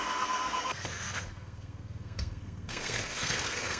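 Cordless drill spinning down the pop-up camper's scissor stabilizer jacks, in several short cuts: first a steady whine, then a lower rattling run, then a whine that rises and falls in pitch before cutting off abruptly near the end.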